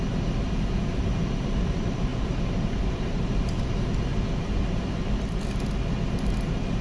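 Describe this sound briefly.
Steady drone of running machinery, heavy and low with several constant tones over it, unchanging throughout.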